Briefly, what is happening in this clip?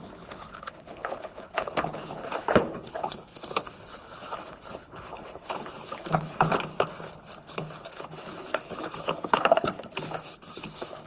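A car's wiring loom being worked free and pulled through a hole in the body panel: irregular rustling, scraping and small clicks of cables, tape and plastic being handled.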